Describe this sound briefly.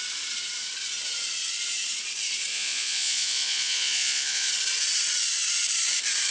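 Motorised toy train engine (Thomas & Friends Hiro) running on plastic track, its small electric motor and gears giving a steady whirring rattle.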